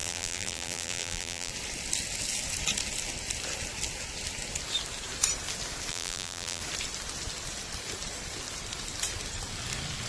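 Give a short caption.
Flour-coated chicken fillets and sliced vegetables sizzling on a flat steel griddle over a wood fire: a steady, faint hiss with scattered small pops and crackles.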